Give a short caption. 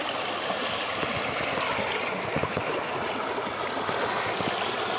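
Fast floodwater rushing over a submerged embankment road into flooded paddy fields.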